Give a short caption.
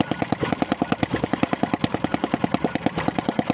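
Small boat engine idling steadily, with a fast, even chugging beat.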